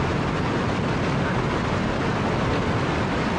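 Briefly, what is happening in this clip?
Steady rush of river water pouring over a low weir and through boulders.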